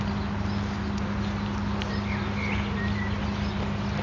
Berlin, Magnus-Hirschfeld-Ufer - idling sightseeing boat
pleasantly oscillating low frequency idle of a sightseeing boat at the other side of the river. crows crying out over the trees. runners passing by.
Berlin, Germany